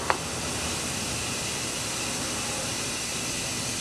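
Steady hiss of static, with one faint click a fraction of a second in.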